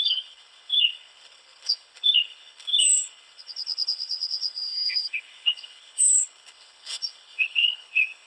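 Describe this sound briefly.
Several songbirds singing and calling together.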